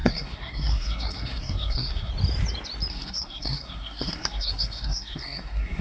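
A songbird singing a long run of quick, varied whistled notes that stops near the end, over a low rumble with a few soft thumps.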